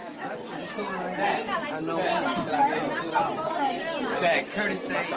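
Chatter of many students talking at once, their voices overlapping.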